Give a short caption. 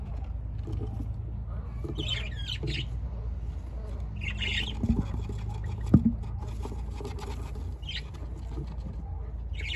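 Budgerigars chirping in short, scattered bursts of high calls.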